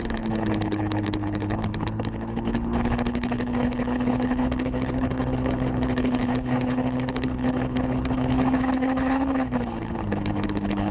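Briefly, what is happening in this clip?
Engine of the vehicle carrying the camera, running steadily over a rush of wind and road noise.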